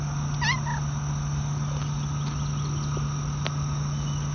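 Steady outdoor chorus of insects, with one short chirping call less than a second in.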